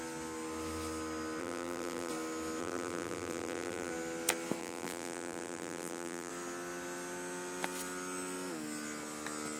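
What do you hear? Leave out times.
Small air pump in the control unit of a pneumatic hand-rehabilitation glove running with a steady hum, inflating the glove's ribbed finger actuators so the fingers curl into a fist.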